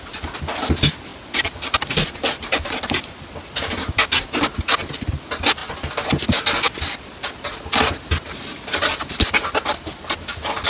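Pen writing on sticky notes: quick, irregular scratching strokes with light paper handling, and one sharp tap about nine seconds in.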